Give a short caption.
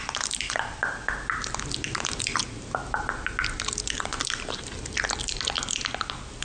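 Close-miked ASMR mouth sounds.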